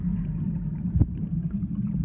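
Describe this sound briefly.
Underwater noise picked up by a submerged camera: a steady low rumble with gurgling and scattered clicks.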